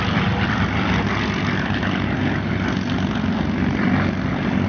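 Piston-engine propeller aircraft running steadily: an even engine drone with propeller noise.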